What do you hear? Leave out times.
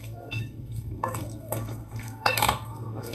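Metal spoon stirring small fish in a thick spice marinade in a glass bowl, with a few scattered clinks of spoon against glass.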